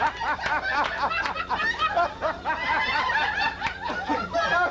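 A small group of people laughing and chuckling together, many overlapping short laughs.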